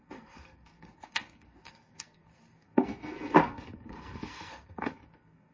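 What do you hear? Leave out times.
A Pokémon TCG stackable metal tin and its contents being handled: a few light knocks and clicks.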